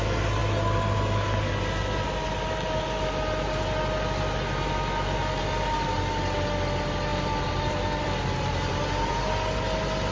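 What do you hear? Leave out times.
Kubota tractor's diesel engine running steadily under load as it pulls a disc plough through dry soil.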